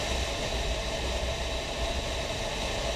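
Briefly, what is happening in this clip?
Steady wind rush and buffeting on the microphone of a moving motorbike, mixed with engine and road noise.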